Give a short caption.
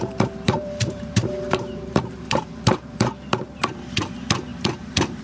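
Wooden pestle pounding curry paste in a wooden mortar.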